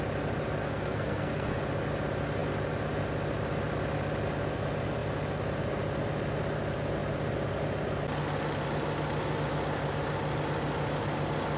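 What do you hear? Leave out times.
1946 Aeronca Champ's engine and propeller droning steadily in cruising flight, heard from inside the cabin with air rushing past.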